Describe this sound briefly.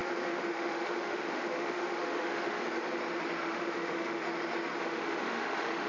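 Karosa B941 articulated city bus's diesel engine pulling under load.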